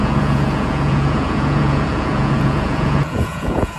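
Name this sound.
tractor engine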